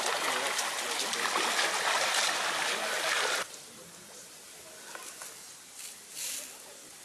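Many bare feet splashing and sloshing through shallow water over sand, a dense run of small splashes with voices chattering under it. About three and a half seconds in it cuts off abruptly to a much quieter open-air background with a few faint short sounds.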